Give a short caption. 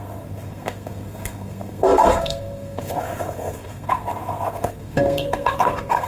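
Spoon and bowl knocking and scraping against a stainless-steel mixer bowl as dough is scraped in.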